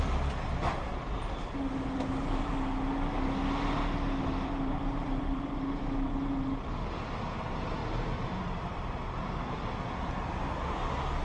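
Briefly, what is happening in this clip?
Heavy lorry driving through city traffic, heard from inside the cab: its diesel engine running under road noise, with a steady tone coming and going a few times.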